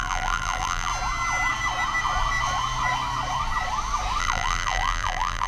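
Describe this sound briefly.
Several emergency-vehicle sirens sounding at once.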